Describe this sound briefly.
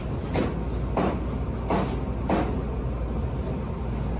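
A cleaver chopping roast meat on a chopping block.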